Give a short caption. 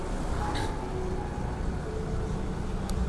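Steady riding noise of a motor scooter on the move, picked up by a microphone inside the rider's helmet: a loud, even rush with the engine low underneath.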